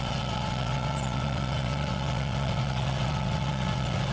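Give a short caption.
Cub Cadet garden tractor's engine running steadily under load while it pulls a plow through garden soil, with a fainter whine that wavers in pitch over it.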